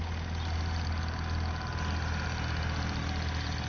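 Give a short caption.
An engine running steadily at idle.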